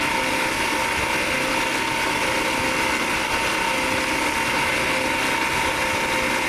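CNC knee mill spindle running with a small end mill shaving the teeth of a 17-tooth gear held on a rotary-table fourth axis: a steady machining sound with a few held tones, the cut going pretty good.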